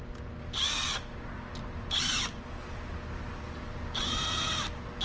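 Cordless impact driver spinning bolts on a cylinder head in three short runs, the last the longest, just starting their threads without tightening them.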